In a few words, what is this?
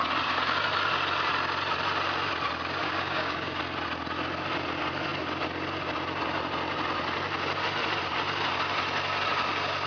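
motorcycle engine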